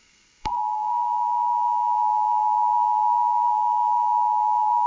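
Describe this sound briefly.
Emergency Alert System tones.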